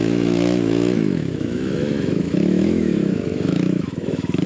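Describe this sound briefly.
Kawasaki KLX140 single-cylinder four-stroke dirt bike engine, fitted with a BBR 170 cc big-bore kit and a BBR D3 exhaust, revving up and down over and over under hard throttle as the bike pushes through deep snow.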